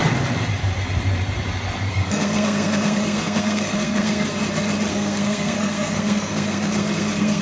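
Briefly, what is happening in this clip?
Electric blender motor driving a small grinder jar, grinding roasted peanuts into peanut butter.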